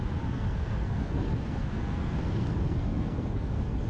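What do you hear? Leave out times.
Wind buffeting the microphone of a camera on a bicycle descending fast: a steady rush of noise, heaviest in the low end.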